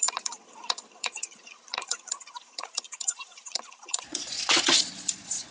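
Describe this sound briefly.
A silicone spatula mixing seasoned cooked rice in a glass bowl: soft sticky squishes and small scattered taps against the glass.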